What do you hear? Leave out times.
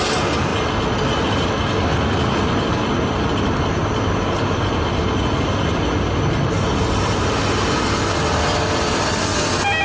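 Carousel running, a steady mechanical rumble and hiss of the turning platform and its drive.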